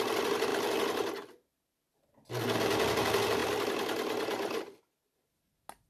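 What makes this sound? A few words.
serger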